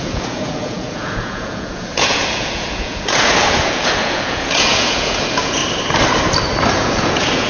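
Badminton racquets hitting a shuttlecock back and forth in a singles rally: sharp hits a second or so apart, the loudest about two, three and a half and five seconds in, each echoing in a large hall, with lighter knocks from play after them.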